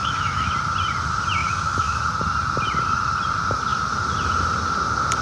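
A chorus of many cicadas: one steady, unbroken drone, with short higher chirps over it.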